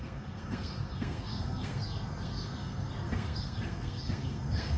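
A bird calling over and over, a short chirp that falls in pitch, two or three times a second, over a steady low rumble.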